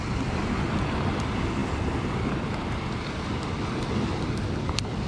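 Sea surf washing over and around rocks, mixed with wind buffeting the microphone as a steady rushing noise with a low rumble. A single sharp click comes near the end.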